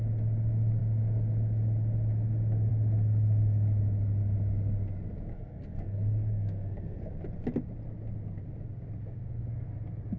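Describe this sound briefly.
Chevrolet Silverado pickup's engine running, heard from inside the cab as the truck drives over a muddy field.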